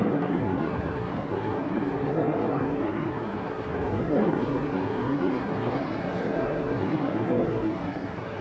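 Distant rumble of a jet airliner on final approach, mixed with wind on the microphone. It is a noisy, even sound that swells and fades a few times.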